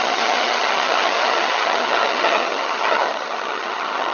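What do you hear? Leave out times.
Kintetsu Series 21 electric train (9820 and 9020 series sets) passing through the station without stopping: the rail noise builds as it approaches, holds loud while the cars run past, and eases off as it goes away.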